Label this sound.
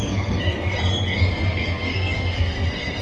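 birds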